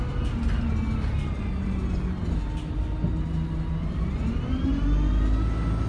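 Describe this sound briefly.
Alexander Dennis Enviro200 single-deck bus heard from inside the cabin. Its engine and gearbox whine rises as it accelerates and falls back at each gear change or slowdown, in several pulls.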